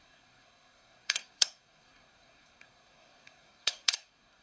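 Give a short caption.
Metal spoon clinking against a ceramic bowl and plate as scalded nectarines are scooped out of water: a handful of short, sharp clinks.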